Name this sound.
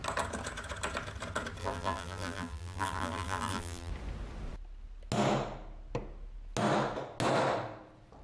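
paint scraping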